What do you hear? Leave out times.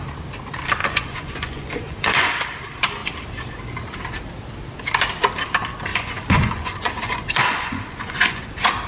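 Plastic dash trim and its clips on a BMW E92 dashboard clicking and knocking as the trim piece is handled and fitted back into place.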